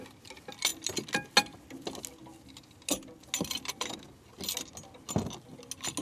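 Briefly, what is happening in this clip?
Scattered metal clicks and clinks of hand tools against the rear disc brake caliper and its bracket, irregular and spaced out.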